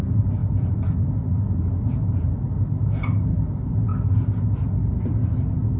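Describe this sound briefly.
Dry-erase marker squeaking and scratching on a whiteboard in short strokes, over a steady low room hum.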